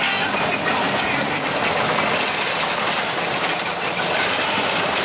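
Vehicle driving on a gravel road, heard from inside the cab: a steady engine hum under a constant rush of road noise.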